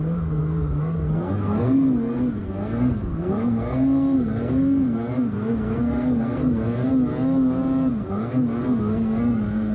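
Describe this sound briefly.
Snowmobile being ridden, its engine running hard.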